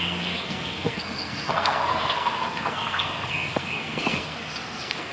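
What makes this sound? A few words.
wild turkey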